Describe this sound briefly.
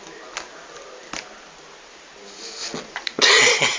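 Kittens tumbling down off the sofa.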